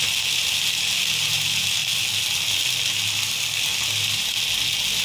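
Pre-boiled chicken pieces sizzling steadily on a hot black griddle pan as they grill.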